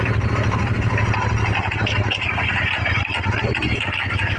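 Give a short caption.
Motorbike engine running steadily at low speed with a constant low hum, riding along a rough dirt track.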